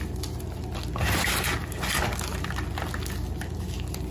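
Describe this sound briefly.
Gym chalk being crushed and kneaded by hand in a plastic tub: soft, dry crumbling and squeaky powder rubbing.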